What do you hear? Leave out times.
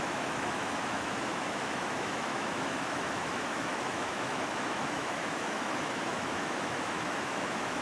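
Water pouring over a river weir, the Pulteney Weir on the River Avon, in a steady, unbroken rush.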